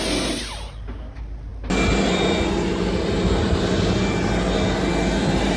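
Pressure washer spraying snow foam through a foam cannon: a steady hiss of spray over the pump's hum. It drops away about a second in and comes back abruptly about a second later.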